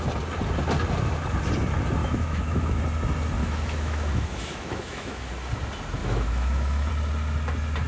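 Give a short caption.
Diesel engine of heavy earthmoving machinery, a wheel loader or dump truck, running under load, its pitch shifting several times, with continuous rattling and clanking as stone is pushed and moved.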